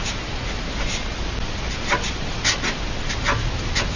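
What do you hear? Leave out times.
Marker pen writing on paper: a string of faint, short pen strokes.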